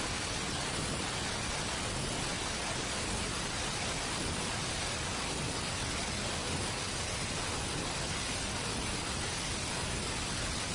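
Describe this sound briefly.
Router spindle of a DIY CNC machine running steadily with its 2 mm straight bit engraving a fill pocket into foam: an even, unbroken hiss.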